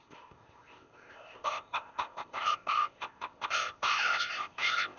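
Chickens squawking and clucking loudly in quick, repeated calls, starting about one and a half seconds in and crowding together near the end.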